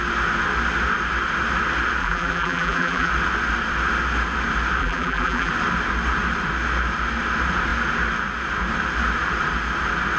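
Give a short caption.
Snowmobile engine running under way at a steady, even pitch.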